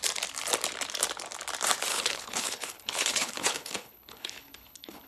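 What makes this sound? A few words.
wrapper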